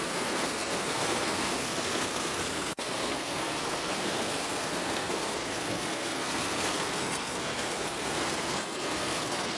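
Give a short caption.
Steady rain, an even hiss of falling drops.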